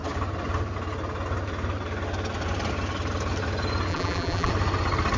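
Swaraj 855 tractor's diesel engine running under load in a tractor tug-of-war, heard from the driver's seat as a steady low rumble that grows slightly louder, with a John Deere 5039D's engine running alongside.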